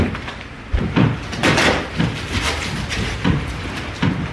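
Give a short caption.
Plastic wrap being pulled and torn off wooden furniture pieces, a string of irregular crinkling rustles, with sharp knocks as the wooden parts are handled and set down.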